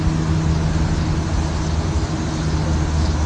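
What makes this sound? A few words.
vehicle engine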